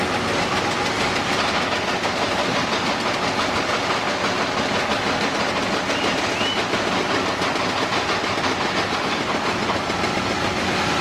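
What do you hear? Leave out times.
Caterpillar 330D L hydraulic excavator's diesel engine running steadily under working load as the machine swings its bucket over the dump truck and back.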